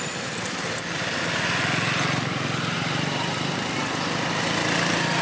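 Motor vehicle engine running, a low steady hum that grows louder from about a second in.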